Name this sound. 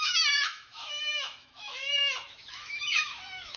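macaw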